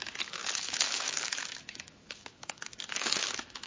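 Thin clear plastic protective film being peeled off a computer screen, crinkling and crackling. It comes in two spells, the first about half a second in and the second near three seconds.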